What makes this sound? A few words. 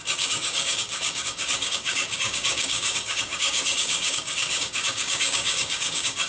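file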